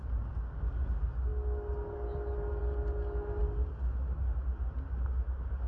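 Passenger train heard from inside the coach, its wheels on the rails making a steady rumble. About one and a half seconds in, the locomotive horn sounds one steady chord blast lasting a little over two seconds.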